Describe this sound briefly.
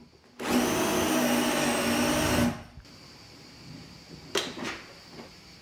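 Cordless drill-driver boring into a softwood batten. A first short run speeds up and stops abruptly.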